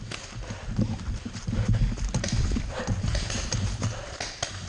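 Running footsteps on woodland ground: heavy, uneven footfalls a few times a second, each jolting the marker-mounted camera, with rattling of the paintball marker.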